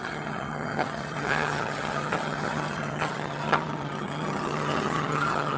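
A JCB backhoe loader's diesel engine running steadily while the machine works its front bucket in soil. Several sharp knocks cut through it, the loudest a little under four seconds in.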